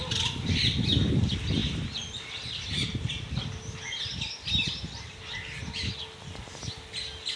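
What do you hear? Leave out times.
House sparrows chirping over and over, several short overlapping chirps.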